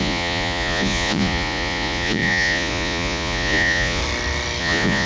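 Wahl electric pet clipper with a #10 blade running steadily as it is scooped through the hair between a dog's paw pads, its higher whine swelling briefly about three times.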